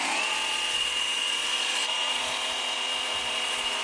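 Einhell cordless electric chainsaw running: its motor whine climbs as it spins up in the first half second, then holds a steady high pitch at full speed.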